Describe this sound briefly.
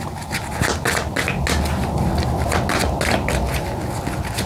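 A deck of tarot cards being shuffled by hand.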